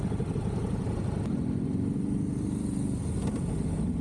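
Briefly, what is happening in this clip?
Motorcycle engine running steadily.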